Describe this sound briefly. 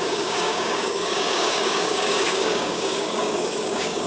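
Handheld gas torch burning with a steady hiss as its flame is played over the wood to darken the burned image.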